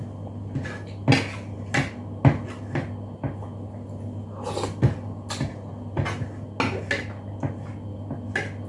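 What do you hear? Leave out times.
Metal spoon and fork clinking and scraping against a plate in irregular light taps.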